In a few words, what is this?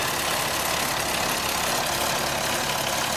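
tractor engine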